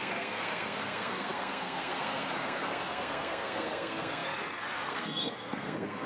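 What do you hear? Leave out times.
Steady road traffic noise with indistinct voices in the background.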